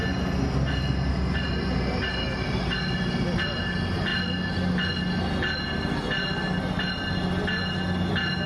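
Metrolink MP36PH3-C diesel locomotive arriving, its bell ringing steadily about one and a half strikes a second over the low rumble of the engine.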